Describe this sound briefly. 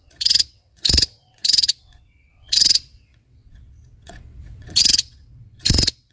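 Caged Javan tesia calling.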